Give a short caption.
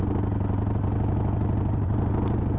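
Harley-Davidson Sportster Forty-Eight's air-cooled V-twin running under way, a steady low engine drone.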